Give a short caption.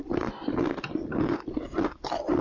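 Close-miked crunching and chewing of translucent orange treats topped with blue sprinkles.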